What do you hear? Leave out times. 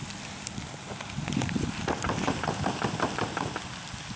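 Wind gusting hard across the microphone as a rumble that swells and fades, with many irregular sharp crackling clicks over it.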